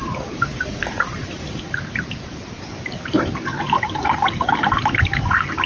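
Water pouring and dripping from a tipped basin into pond water: sparse drips at first, then from about halfway in a quick, busy patter of small splashes and drips.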